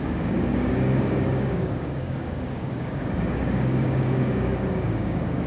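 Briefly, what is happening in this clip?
Heard from inside a 1999 NovaBus RTS transit bus, its Cummins ISC straight-six diesel runs steadily.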